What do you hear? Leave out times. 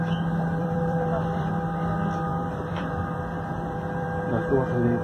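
Steady hum and hiss of the Boeing 787 cabin's air and electrical systems, with several held tones.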